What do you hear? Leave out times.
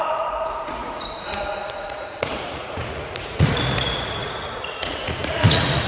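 Futsal being played in an echoing sports hall: the ball thudding off feet and the hard floor, trainers squeaking on the court, and players shouting to each other.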